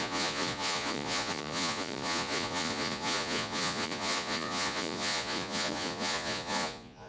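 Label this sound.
hand saw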